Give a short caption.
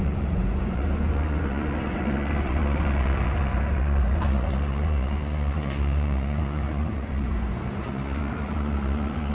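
City buses pulling away and passing close through a junction, their diesel engines running over traffic noise.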